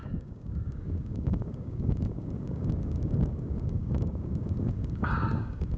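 Wind buffeting the microphone: a steady low rumble. A brief higher-pitched sound cuts in near the end.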